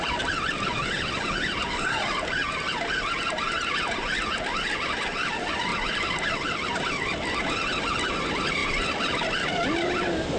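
Spinning fishing reel being cranked steadily under load, winding a hooked rockfish up the cliff face.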